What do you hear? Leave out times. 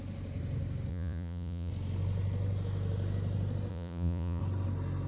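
Small electric RC plane's motor and propeller droning steadily in flight, its pitch and level shifting a couple of times.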